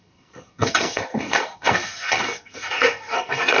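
Small cardboard box of glitter glue pens being handled and shaken, a run of irregular rustling and light rattling that starts just under a second in.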